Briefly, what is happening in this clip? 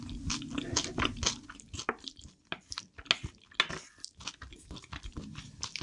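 Close-miked chewing of spicy chicken feet in broth.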